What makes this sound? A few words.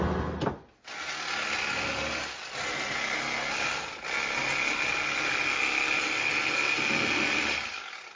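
electric fillet knife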